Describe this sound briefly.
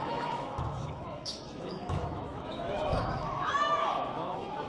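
Indoor volleyball play echoing in a large hall: thuds of the ball and feet on the court, short high squeaks, and players and spectators calling out.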